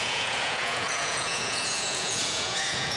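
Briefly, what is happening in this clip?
Basketball game sounds in a large gym: a ball bouncing on the hardwood court and sneakers squeaking, over a steady background of spectator chatter.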